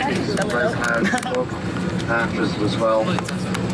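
Steady low drone of an airliner cabin, with indistinct voices talking over it.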